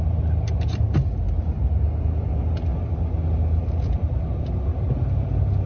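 Pickup truck engine pulling steadily under load in four-wheel-drive low while climbing a slippery, rain-soaked dirt hill, heard from inside the cab as a low drone. A few sharp clicks and knocks come about a second in.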